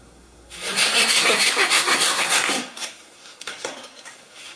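Fine-toothed Japanese pull saw cutting through a wooden dowel in quick, even strokes, several a second, for about two seconds, then stopping.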